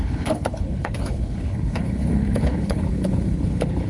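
Sharp, irregular knocks of a cleaver chopping roast meat on a wooden chopping block, about a dozen in four seconds, over a steady low rumble of street traffic.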